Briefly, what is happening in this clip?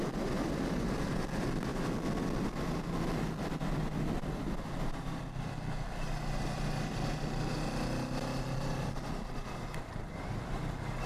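Kawasaki Z650's parallel-twin engine under way with wind rushing past.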